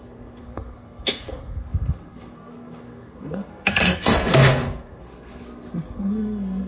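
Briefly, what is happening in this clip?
Kitchen handling sounds: a few clicks.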